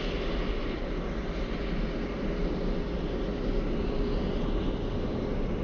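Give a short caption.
Jet airliner engines running with a steady, loud rush of noise.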